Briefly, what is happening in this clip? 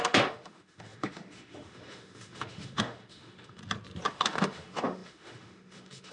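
Irregular clicks, taps and rubbing from hands working a ground wire onto a dishwasher's ground screw against its sheet-metal brackets.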